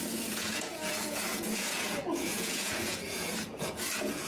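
Antweight combat robots scraping and grinding against each other and the arena's board floor, with repeated knocks as they collide.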